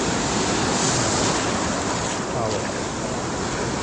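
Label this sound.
ocean surf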